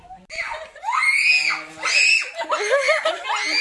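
A young child squealing and laughing while being lifted in the air: high-pitched cries that rise and fall, starting about half a second in.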